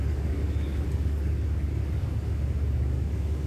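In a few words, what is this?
train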